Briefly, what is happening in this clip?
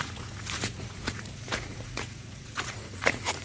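Footsteps on a steep, loose stone path.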